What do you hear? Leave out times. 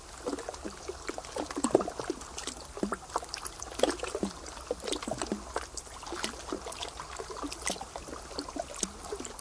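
Water trickling and splashing in irregular small bursts, over a steady low hum.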